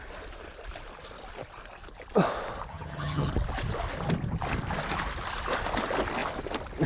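Wind buffeting the microphone over water slapping against a paddleboard's hull, with a sudden loud thump about two seconds in.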